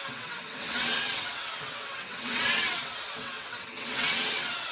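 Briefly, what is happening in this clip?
Electric drill boring holes in ceramic wall tile one after another.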